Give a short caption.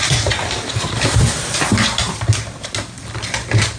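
A shih tzu playing against a person's hand on a wooden floor: irregular thumps, knocks and paw clicks as it jumps, scrabbles and lands, with hand movements against the floor.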